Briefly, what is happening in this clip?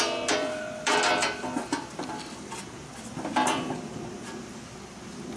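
Sheet-metal belt cover of a Scag V-Ride II mower deck clanking and rattling as it is set down and fitted into place over the deck, in irregular clusters of sharp metal knocks.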